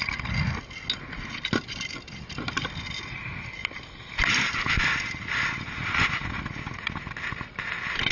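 Handling noise on a plastic sit-on-top kayak: scattered knocks and clicks as gear and the paddle are moved, with rustling of a sleeve and a cloth close to the microphone. The sharpest knock comes about four and a half seconds in.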